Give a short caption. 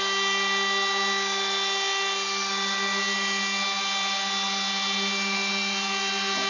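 Router with a flush-trim bit running at a steady high-pitched whine as it trims the plywood top flush with the sides.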